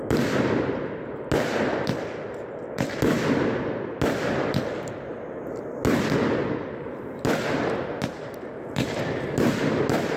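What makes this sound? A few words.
firework cake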